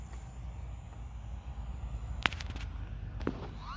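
Wind rumbling on the microphone, with one sharp click a little past halfway through and a softer click about a second later.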